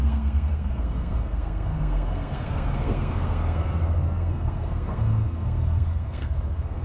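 City street traffic: motor vehicles running with a steady low rumble, with a louder passing swell about one and a half to three and a half seconds in.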